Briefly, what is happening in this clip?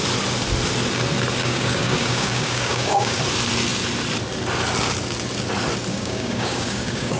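Veal sweetbreads sizzling on a hot charcoal grill grate, basted with sprayed beef tallow, a steady hiss of fat frying, with a few light clicks of metal tongs as they are turned.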